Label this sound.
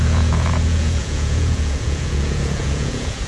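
ATV engine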